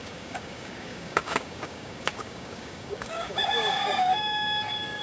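Rooster crowing once, a long call that starts about three seconds in and holds a steady note to the end. A few sharp knocks come before it.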